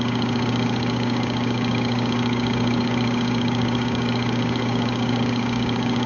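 Film projector running: a steady mechanical whir with a hum and a rapid, even ticking from the film transport.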